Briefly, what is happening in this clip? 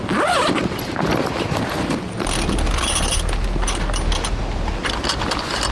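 Gloved hands rummaging through a fabric camping-gear bag.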